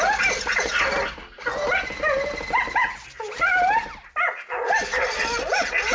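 Present Pets interactive plush puppy toys playing recorded puppy sounds through their speakers: quick yips, barks and whimpers in several bursts with short breaks between.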